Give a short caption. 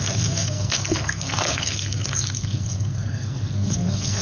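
Wet slabs of charcoal ash crunching and crumbling between the fingers and breaking into water in a plastic tub, with sloshing and splashing. Irregular crisp crackles and snaps come one after another, with a few sharper cracks.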